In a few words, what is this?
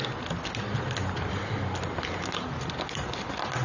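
wood shavings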